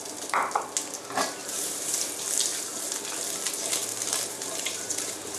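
Cut pork sausages sizzling in hot oil in a frying pan as they are rolled about. A couple of short knocks sound about half a second and a second in.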